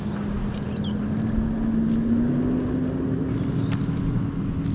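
A motor engine running with a steady hum that rises slightly in pitch and grows a little louder about two seconds in, over a low rumble.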